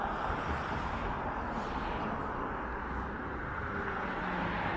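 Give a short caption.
Strong wind buffeting the microphone in a low, gusting rumble, over the steady noise of street traffic.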